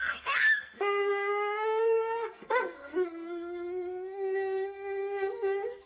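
Doberman pinscher howling: a short high, wavering cry just after the start, then two long steady howls, the second about three seconds long, and a few short falling cries near the end.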